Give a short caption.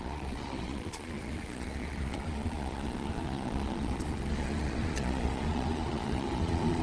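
Motorcade cars driving past one after another without sirens.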